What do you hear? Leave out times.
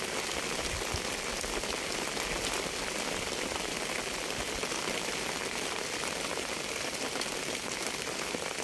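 Steady rain falling on a surface: an even hiss of countless raindrops that neither builds nor fades.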